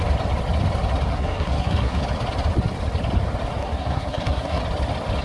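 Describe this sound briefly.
British Rail Class 31 and Class 26 heritage diesel locomotives running at low revs: the Class 31 creeps in alongside the idling Class 26 with a steady low diesel rumble.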